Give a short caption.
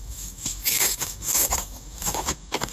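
Clear glitter slime squeezed out of its jar and stretched by hand: irregular sticky pops and crackles.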